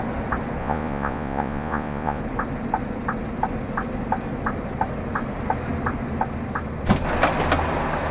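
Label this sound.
truck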